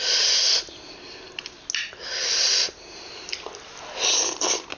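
Three loud, breathy puffs of air through pursed lips close to the microphone, each under a second and about two seconds apart, from a person chewing a mouthful of food, with faint mouth clicks between.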